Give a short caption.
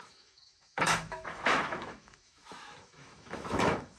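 A run of light knocks.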